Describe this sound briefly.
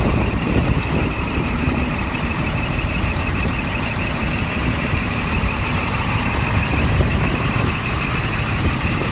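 Scania R 420 truck's six-cylinder diesel engine idling steadily, with a steady high tone above the rumble.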